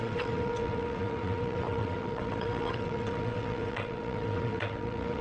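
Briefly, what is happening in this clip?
Glass and metal kitchenware clinking a few times as cooking oil and fried fish flakes are strained through a mesh strainer into a glass bowl.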